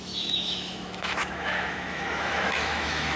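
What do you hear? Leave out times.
A road vehicle passing by.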